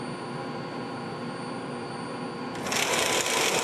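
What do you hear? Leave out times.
1985 Bridgeport R2E3 (Boss 8) CNC mill humming at rest.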